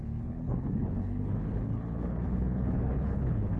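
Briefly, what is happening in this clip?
Motorcycle engine running under way.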